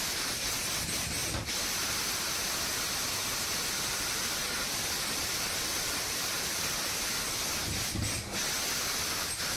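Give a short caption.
Borewell drilling rig at work on a 6.5-inch bore: a loud, steady hiss of air rushing through the drilling, with the rig's engine running underneath.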